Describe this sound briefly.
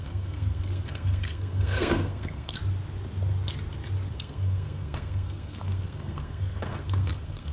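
Close-miked chewing of raw scallop and other seafood in a thick sauce: soft wet mouth sounds with scattered sharp clicks and smacks, over a steady low hum.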